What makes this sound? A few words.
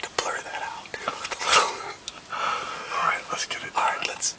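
whispering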